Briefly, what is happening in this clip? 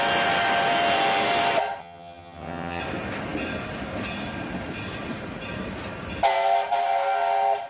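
Iowa Interstate 6988, a Chinese-built QJ steam locomotive, blows a long, loud multi-note steam whistle as it approaches.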